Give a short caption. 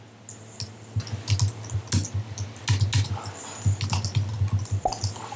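Typing on a computer keyboard: irregular clusters of keystroke clicks with a short pause, over a low steady hum.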